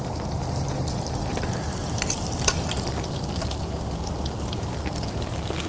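Breaded onion rings deep-frying in hot beef tallow at about 325–330 °F in a small stainless saucepan: a steady bubbling sizzle with a few sharp crackles.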